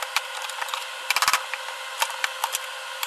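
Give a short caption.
Hand tools prying the old latch plate and its rivets off a Singer Featherweight sewing-machine case.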